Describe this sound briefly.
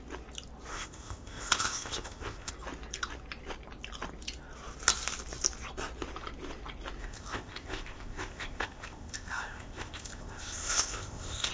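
Crisp fresh apple slices being bitten and chewed close to the microphone: a string of wet crunches, with a few sharper bites standing out.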